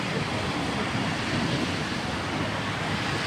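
Steady hiss of heavy rain mixed with traffic on a waterlogged road, tyres swishing through standing water.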